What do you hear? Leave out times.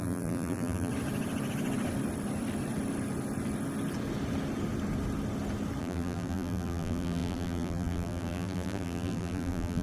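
A steady low mechanical hum under an even hiss.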